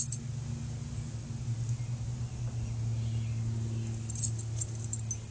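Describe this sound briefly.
Small metal pieces jingling and clinking in several short clusters, over a steady low hum.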